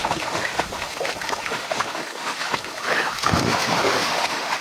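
Water splashing and lapping as a poodle paddles through shallow sea water, with many small splashes; the splashing grows louder for about a second, three and a half seconds in, as it reaches the floating ball.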